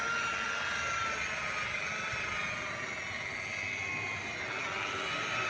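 Electric rotary car polisher running with a steady high whine while its buffing pad works the paint, the pitch sagging and recovering slightly as the pad is pressed on.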